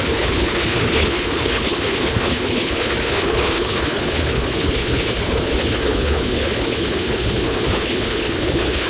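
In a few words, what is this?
car wash spray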